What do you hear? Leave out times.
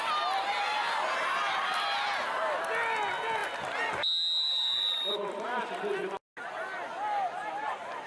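Football crowd in the stands shouting and cheering through a play, many voices at once.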